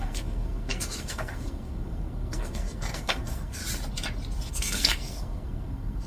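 Pages of a small paperback book being leafed through: faint, irregular paper rustles, over a low steady hum.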